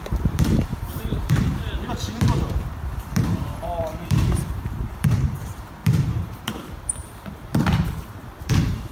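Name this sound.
basketball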